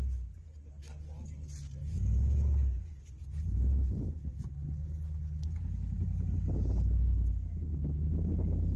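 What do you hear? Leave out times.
2008 Jeep Commander's 5.7 L HEMI V8 pulling up a snowy, rutted trail, a deep rumble that rises and falls in repeated surges of revs.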